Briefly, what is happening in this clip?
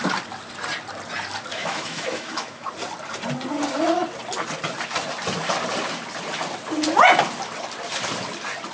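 Two dogs splashing and paddling in the water of a plastic kiddie pool.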